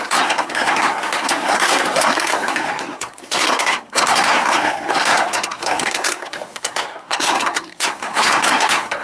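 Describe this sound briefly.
Glass bottles and cans clattering and rattling together as they are put into a bag, a dense run of clinks and knocks with a few brief pauses.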